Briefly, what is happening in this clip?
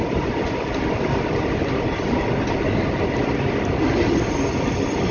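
Seoul Metro Line 9 subway train running at speed, heard from inside the car: steady rumble of wheels on rail.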